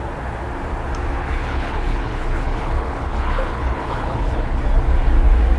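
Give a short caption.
A deep, low rumble with a hiss over it, swelling gradually louder, with a few faint crackles.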